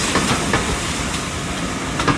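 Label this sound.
steam locomotive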